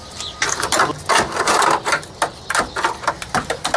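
A hand tool tapping and picking at the rusted-through steel rocker sill of a GAZelle van. It gives a fast, irregular run of sharp metallic clicks and scrapes as rotten metal and rust flakes break away.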